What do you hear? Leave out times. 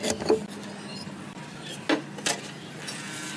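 Measuring tools and a pine board handled on a wooden workbench: scattered sharp taps and knocks as a steel ruler, tape measure and pencil are set down and moved.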